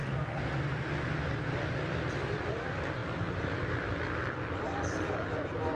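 Several motocross bikes racing around the track, their engines blending into a steady, dense drone, with people's voices mixed in.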